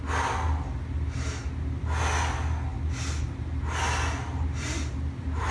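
A woman breathing audibly in and out, a breath about every second, in time with resistance-band pull-apart reps. A low steady hum sits underneath.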